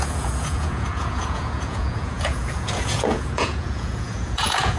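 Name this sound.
spark plug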